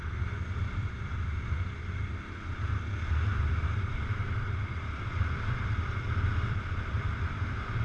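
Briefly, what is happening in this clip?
Adventure motorcycle engine running steadily under way on a sandy dirt road, with heavy wind buffeting the microphone.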